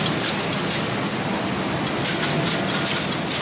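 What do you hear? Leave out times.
Screw conveyor carrying palm kernels along its trough: a steady mechanical rumble with dense rattling and clicking of kernels against the turning steel auger.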